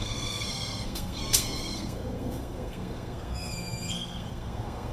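Birds calling: a rapid buzzy call about half a second in, and a whistled note that jumps upward in pitch near the end. About one and a half seconds in, a single sharp click is the loudest sound.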